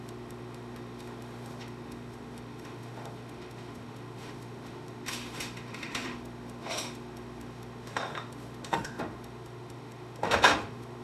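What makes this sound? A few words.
dishes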